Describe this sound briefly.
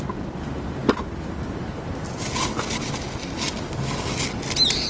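Gravel topping poured from a plastic scoop and pressed in around a potted succulent: grit rattling in scattered clicks, with gloved hands rustling.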